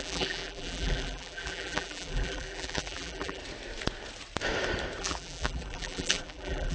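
Dry brush and branches crackling and rustling as a person pushes through them on a rope, with many small sharp clicks and snaps and a heavier thump near the end.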